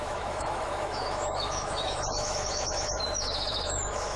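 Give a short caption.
Small songbirds chirping and singing in quick trills over a steady background hum.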